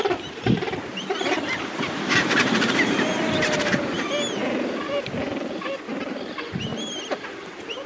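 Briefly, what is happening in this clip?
Gentoo penguin colony calling: many overlapping squawks and chatter.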